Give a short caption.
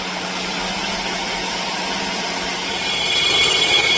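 Die grinder spinning a long-shank carbide burr inside an aluminium RB26 cylinder head port, porting the metal: a steady high-pitched whine with a few brief dips.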